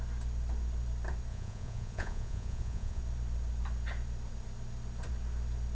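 Steady low electrical hum under a few soft, scattered ticks and taps: egg-coated zucchini slices being laid and pressed into a plastic tray of cornmeal.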